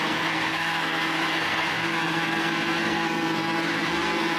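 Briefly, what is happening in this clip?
Countertop jug blender switched on and running steadily, loud, its motor whirring as it blends a pancake batter of banana, oats, egg and milk.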